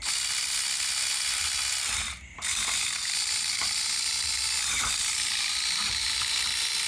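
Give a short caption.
A few handling clicks.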